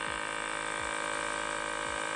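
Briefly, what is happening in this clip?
Small electric vacuum pump running with a steady hum, pulling suction through a side-arm filter flask during vacuum filtration.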